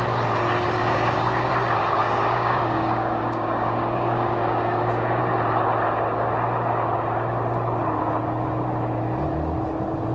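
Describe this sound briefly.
Drag race between a Mercedes-Benz V-Class van with an AMG 4.0 L V8 biturbo and a BMW M5, accelerating hard from a standing start.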